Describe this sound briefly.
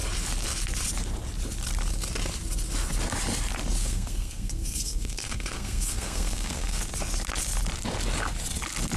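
Hands crushing and crumbling baked cornstarch and gym chalk chunks into powder, giving an irregular crisp crunching and crackling.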